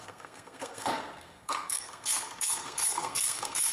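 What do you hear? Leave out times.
Ratchet wrench with a 10 mm socket clicking in quick runs of even clicks, with short pauses between runs, as bolts holding a plastic engine cover are backed out.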